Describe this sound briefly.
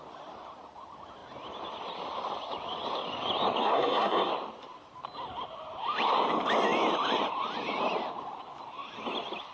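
Electric RC monster truck (Helion Avenge 10MT XLR) driven hard on dirt and gravel: the brushless motor whines, its pitch warbling up and down with the throttle, over the rough noise of the tyres and drivetrain.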